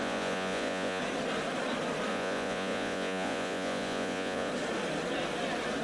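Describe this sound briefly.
Steady, even noise with no distinct events, like the hiss and hum of an old recording or a room's background noise.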